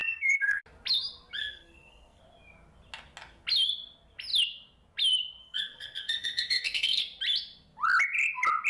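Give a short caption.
White-rumped shama (murai batu) singing loudly.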